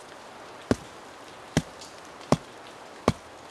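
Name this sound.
tool striking wood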